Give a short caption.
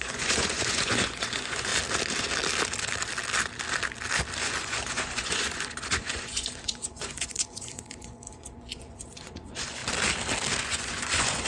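Tissue paper rustling and crinkling as hands unfold and pull it apart.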